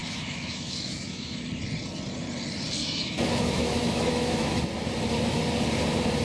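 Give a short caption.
A self-propelled forage harvester, the Claas Jaguar 980, running at work, chopping standing corn and blowing silage through its spout into a trailer: a steady dense drone with a high hiss.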